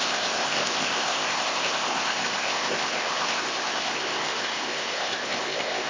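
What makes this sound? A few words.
river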